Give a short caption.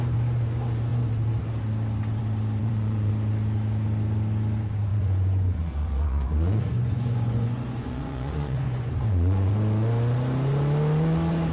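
BMW Compact race car's engine heard from inside the cabin, pulling at low speed.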